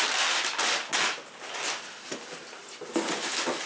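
Crumpled brown packing paper crinkling and rustling as it is handled, in a few loud bursts over the first second or so. This is followed by softer rustling as hands rummage in a cardboard box near the end.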